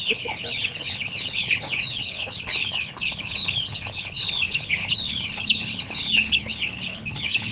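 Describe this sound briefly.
Many young chicks peeping continuously, a constant chorus of short, high, falling cheeps.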